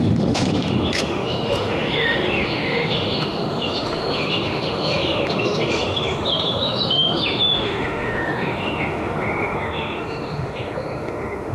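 Wild songbirds singing: a dense run of quick, high chirps and trills that thins out toward the end. In the first second, a few sharp clacks of stones and a trekking pole on loose rocky scree.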